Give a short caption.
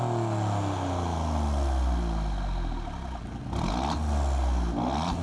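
Alfa Romeo Giulia Quadrifoglio's Ferrari-derived 2.9-litre twin-turbo V6, through its stock exhaust, free-revved while standing still: about a dozen sharp blips, often in quick pairs or threes, each falling slowly back to idle.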